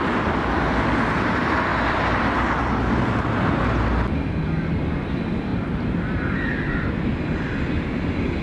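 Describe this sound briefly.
A tram runs along street track.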